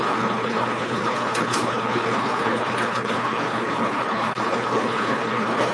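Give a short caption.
Metal lathe running steadily with a high whine, turning down a bar of 1018 steel to size.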